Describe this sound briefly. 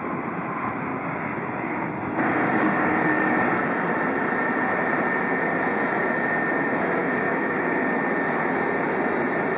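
McDonnell Douglas MD-11's three General Electric CF6 turbofans on the landing rollout.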